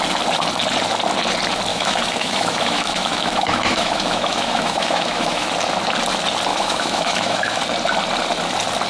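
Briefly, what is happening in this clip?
Thick tomato-based gravy simmering in a heavy black kadai, bubbling and popping steadily, with a spatula stirring through it at times.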